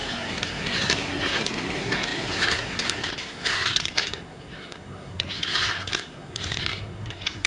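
Mosaic pieces being cut and broken: a run of sharp clicks and short crunches that come in clusters every second or two, over a faint steady low hum.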